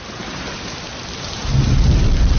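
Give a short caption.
Heavy rain hissing steadily.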